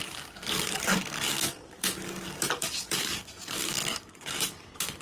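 Beyblade Burst spinning tops clattering in a plastic stadium: sharp clicking hits with short rattling scrapes between them.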